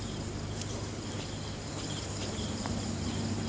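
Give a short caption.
Crickets chirping faintly and steadily over a low hum, like a night-time ambience bed.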